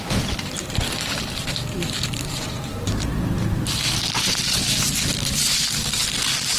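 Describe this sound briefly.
Aluminium foil crinkling and crumpling in the hands as foil-wrapped toy cars are unwrapped, coming in uneven bursts.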